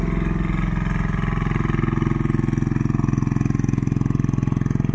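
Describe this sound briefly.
1-ton TE10B mini excavator's small engine running steadily while the hydraulic boom and arm are worked, its note rising and falling with the load.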